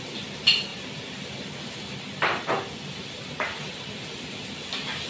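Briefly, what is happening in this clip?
Chicken frying in a nonstick frying pan with a steady sizzling hiss, while a wooden spatula knocks and scrapes against the pan about a dozen times as the pieces are stirred.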